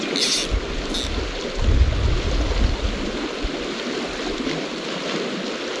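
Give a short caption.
Steady rush of a fast-running creek.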